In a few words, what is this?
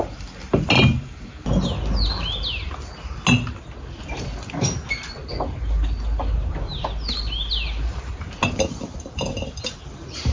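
bird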